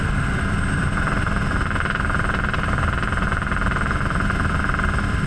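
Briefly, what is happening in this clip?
Helicycle single-seat turbine helicopter in steady forward flight, heard from inside the cockpit: a constant turbine whine over a steady low rumble.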